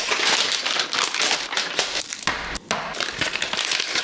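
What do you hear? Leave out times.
Paper fast-food bags rustling and crinkling as they and heavy food cans are set down on a table, with a series of sharp knocks.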